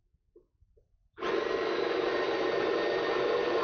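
Electric drill with a half-inch bit boring through the wooden post boards. After a short pause with a couple of faint clicks, the drill starts about one and a half seconds in and runs steadily under load.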